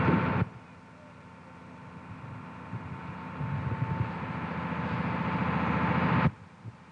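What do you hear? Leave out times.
Fire engine's motor running steadily as it drives the hose pump during firefighting.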